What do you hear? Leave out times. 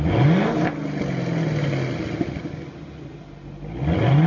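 Chevrolet Camaro LS3 V8 with a 3-inch exhaust and SLP LM2 mufflers, revved from idle while standing still in repeated short blips, each rising and falling back.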